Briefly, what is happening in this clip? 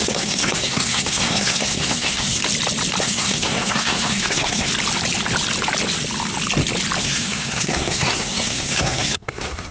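Kitchen tap running in a steady stream onto raw chicken pieces in a steel bowl as they are rinsed.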